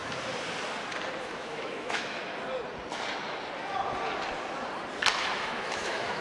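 Ice hockey play in an indoor rink: a steady murmur of voices from spectators and players, broken by three sharp clacks of stick and puck, about two, three and five seconds in, the last the loudest.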